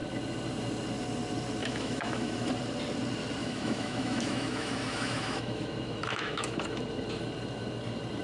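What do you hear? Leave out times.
Electric potter's wheel running with a steady motor hum while a loop trimming tool scrapes clay from the foot of an upside-down bowl held in a pad grip, with scattered sharp clicks and scrapes.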